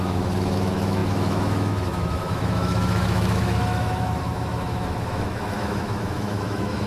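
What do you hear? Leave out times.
Motorcycle riding at motorway speed: steady engine and wind rumble.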